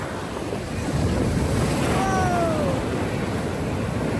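Sea surf breaking and washing up the beach in a steady rush. About two seconds in, a brief tone glides down in pitch.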